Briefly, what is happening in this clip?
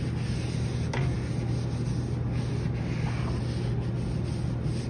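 Scrubbing and rubbing as clay residue is cleaned off pottery-wheel parts, a soft irregular scratching over a steady low hum.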